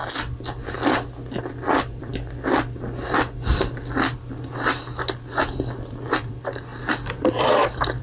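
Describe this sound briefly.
A person chewing crisp raw vegetable wraps of cabbage and perilla leaves close to the microphone, with crunching at a steady chewing rhythm.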